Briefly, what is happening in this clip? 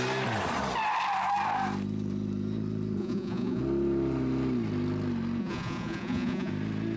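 A Škoda Fabia RS Rally2 rally car's turbocharged four-cylinder engine approaches hard, the note climbing and stepping through gear changes as it grows louder.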